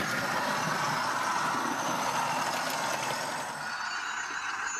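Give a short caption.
Sound decoder in a Fleischmann 0e Magic Train model locomotive, a Doehler & Haass unit, playing a recorded DR V 15 diesel engine running sound through the model's small 9×16 mm speaker.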